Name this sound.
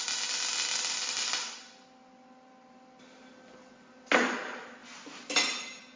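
welder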